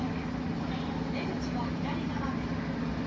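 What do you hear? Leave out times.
Osaka Metro Midōsuji Line subway train pulling away from a station and into the tunnel: a steady running rumble with a low motor hum.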